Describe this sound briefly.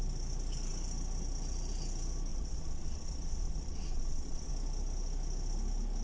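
City bus heard from inside its cabin while moving: a steady engine and road rumble.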